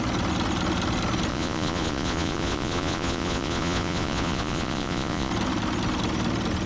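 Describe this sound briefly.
Isuzu Elf truck's engine idling steadily, heard close with the cab tilted forward over it.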